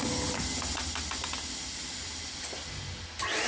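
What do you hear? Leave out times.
Milling machine running with a 4 mm slot drill cutting around a recess in a cast-iron axlebox.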